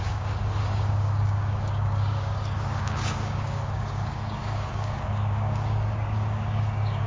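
Steady low hum with a few faint soft knocks, and one sharper knock about three seconds in.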